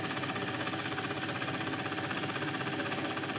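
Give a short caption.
A film projector running: a steady, fast mechanical clatter from the film transport, with a constant high hum over it.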